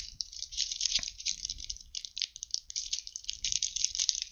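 Thin cellophane wrapper of a trading-card pack crinkling and crackling as fingers tear it open.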